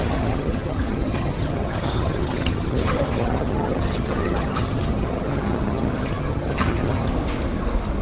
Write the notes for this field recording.
ponte s. antonin, castello, venezia